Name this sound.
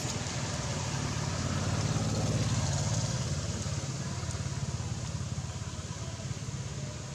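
motor vehicle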